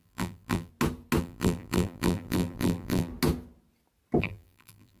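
Small hammer tapping a pin out of a BSA Lightning air rifle's cocking linkage, the rifle resting on a plastic stand: about a dozen even strikes, roughly three a second, each ringing briefly, then one more strike after a short pause.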